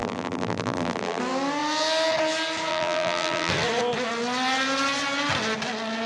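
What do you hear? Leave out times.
Mitsubishi Lancer Evolution's turbocharged four-cylinder engine launching and accelerating down the drag strip, its pitch climbing and dropping back at each of several upshifts.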